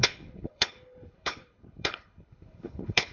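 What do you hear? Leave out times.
A hammer striking the back of an axe head driven into a cherry log to split it.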